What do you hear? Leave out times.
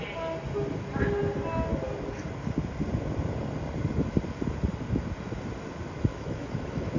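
Rumble of a freight train hauled by a Class 88 locomotive approaching through a station.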